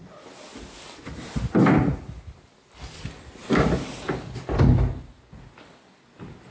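An internal fire door being handled: a few dull thuds and knocks, the loudest about one and a half seconds in and two more around the middle, as the door is pushed open and swings shut.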